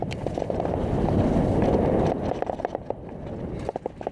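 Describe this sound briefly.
Mountain bike riding fast over a wet, leaf-covered dirt trail.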